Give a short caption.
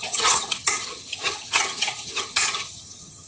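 Chopped onion and tomato sizzling steadily in oil in a metal rice cooker pot, with a steel spoon scraping and clinking against the pot in two long spells of stirring.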